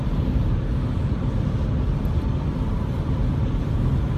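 Steady road and engine noise inside a car's cabin at motorway speed, mostly a low rumble from the tyres and engine.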